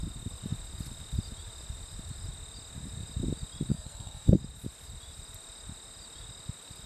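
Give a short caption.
A garden fork digging in soil among potato vines.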